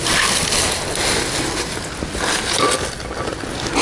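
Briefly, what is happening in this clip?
Handling noise of stones on gravelly, grassy ground: rustling.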